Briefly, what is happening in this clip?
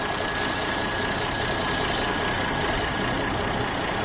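Surf breaking.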